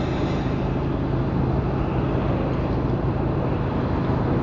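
Camper van driving, heard from inside the cab: steady engine hum and road noise.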